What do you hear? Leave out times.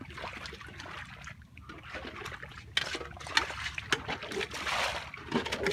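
Shallow muddy water and mud splashing and sloshing as hands and a bowl scoop through it, with trickling water in between.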